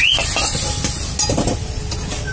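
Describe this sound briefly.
Metal spatula clinking and scraping against a metal wok and a steel plate as fried potatoes are lifted out of the oil. Several short rising bird chirps come through as well.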